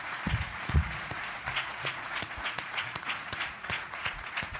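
Audience applauding, many hands clapping steadily. Two low thumps come about half a second and a second in.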